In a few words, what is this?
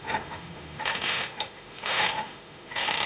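ratchet wrench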